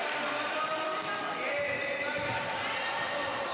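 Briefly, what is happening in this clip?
A basketball being dribbled and bouncing on an indoor court during play, repeated thuds that echo in a large hall, with players' voices calling out.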